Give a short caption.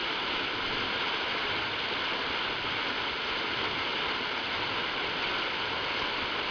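Fast-flowing creek rushing over rocks: a steady, loud wash of white water.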